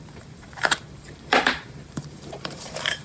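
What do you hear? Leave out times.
Slime and plastic slime jars being handled over a glass bowl: scattered crackly, squishy sounds as slime is scooped and squeezed out of the jars.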